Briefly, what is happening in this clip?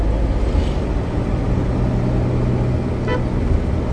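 City traffic heard from a moving vehicle.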